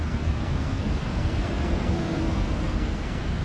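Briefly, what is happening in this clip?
Wind blowing across the microphone.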